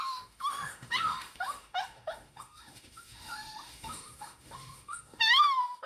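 A litter of four-week-old Golden Retriever puppies whining and yipping together in many short, high calls, loudest near the end: the puppies have just eaten and want to be let outside.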